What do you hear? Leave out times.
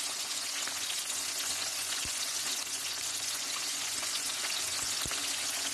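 Whole mackerel shallow-frying in hot oil.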